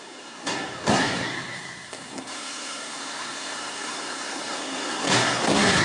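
A 2013 Mercedes-Benz C250 at 20 km/h running into the back of a stationary car in a rear-end crash test, its automatic braking not having stopped it. The impact is heard twice: a light knock, then a louder thud that trails off in a rattling hiss. The first comes about a second in, the second about five and a half seconds in.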